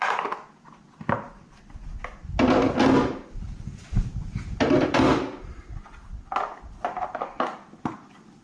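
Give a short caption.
Hard plastic brewing parts being handled: a clear plastic step-filter tray and its black mash screens and inserts set in, lifted out and knocked together. It makes irregular thunks and rattling clatters with short pauses between them.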